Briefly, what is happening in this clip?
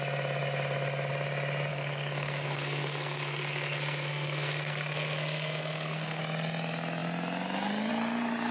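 Chevrolet Silverado 2500HD's Duramax V8 diesel, hooked to a pulling sled, holding a steady fast idle with a high turbo whistle.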